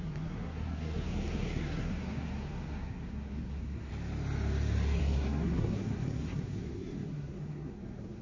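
Motor vehicle engine passing on the road, its low hum growing louder to a peak about five seconds in and then fading.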